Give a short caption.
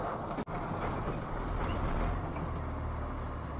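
Road and engine noise of a car slowing down, picked up by a dashcam mic inside the cabin.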